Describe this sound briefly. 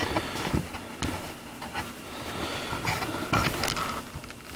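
Handling noise from a camera being picked up and carried.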